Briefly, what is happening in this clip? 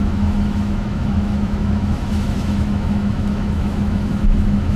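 Tram interior while riding: a steady electric hum over a low rumble.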